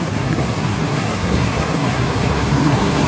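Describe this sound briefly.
Rushing water of a mountain waterfall, a steady noise that grows steadily louder.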